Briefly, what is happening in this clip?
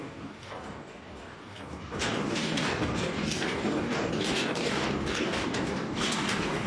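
Cattle lorry's engine running and its slatted metal livestock trailer rattling.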